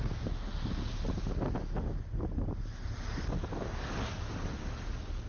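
Strong wind buffeting the microphone in uneven gusts on an open ferry deck, over the rushing wash of choppy water along the moving hull.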